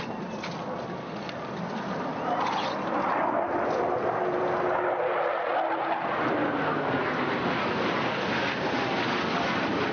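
Blue Angels F/A-18 Hornet jet flying past: broad jet noise that swells about two and a half seconds in and stays loud, with a faint tone dropping in pitch a little after the middle as the jet goes by.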